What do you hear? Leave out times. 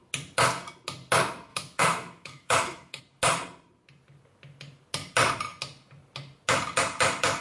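Hammer tapping a round punch to bend new metal lock tabs over the flats of the rear sprocket nuts: sharp metallic taps, each ringing briefly, in quick clusters of several blows with short pauses between.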